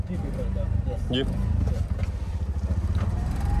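Tuk-tuk (auto-rickshaw) engine running with a steady low chug, heard from inside the cab.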